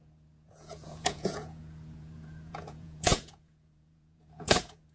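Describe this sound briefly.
Brad nail gun firing nails into wooden boards.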